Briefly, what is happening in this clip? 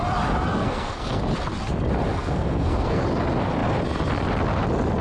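Wind rushing over the microphone of a stock 2020 Sur Ron X electric dirt bike being ridden on a dirt track.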